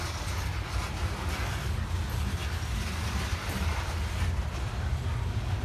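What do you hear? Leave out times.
Loaded coal hopper cars rolling past close by: a steady low rumble of steel wheels on the rails, with a few sharp knocks.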